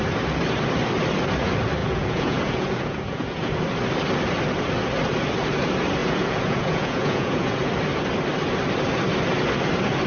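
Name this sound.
rain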